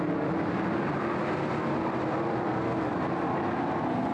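BriSCA F1 stock car V8 engines running, a steady drone whose pitch wavers slightly.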